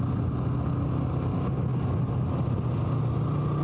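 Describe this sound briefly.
A motorcycle engine running steadily on the move, with wind and road noise.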